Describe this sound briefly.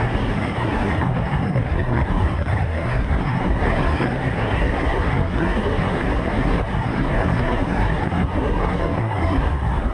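Steady wind buffeting on the camera microphone mixed with the 2008 Kawasaki Ninja 500R's parallel-twin engine, running steadily as the motorcycle rides along.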